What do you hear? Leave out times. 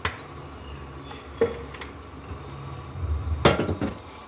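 Kitchen utensils knocking against cookware.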